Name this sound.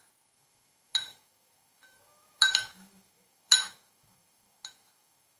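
spoon and bowl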